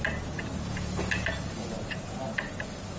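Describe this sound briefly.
Scattered sharp metallic clicks, some in quick pairs or threes, as a socket wrench on an extension turns the clutch spring bolts on a Honda EX5 Dream's clutch pressure plate.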